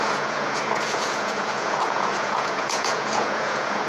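Cardboard box being worked open by hand: a few faint scrapes and short sharp clicks against a steady background hiss, the strongest pair about three seconds in.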